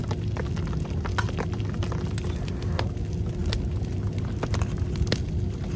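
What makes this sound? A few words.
frying pan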